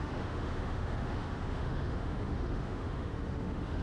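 Ferry underway: a steady low rumble from the boat with the rush of its churning wake water, and wind on the microphone.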